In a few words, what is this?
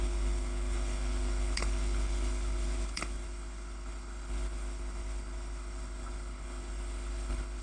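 computer mouse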